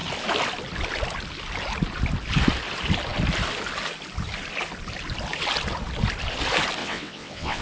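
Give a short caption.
Sea water splashing and rushing against the hull of a pedal-driven fishing kayak under way through choppy water, in repeated irregular splashes, with wind rumbling on the microphone.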